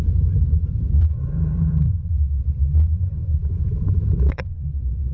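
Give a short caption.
Wind buffeting an action camera's microphone, a loud, unsteady low rumble, with a few sharp knocks.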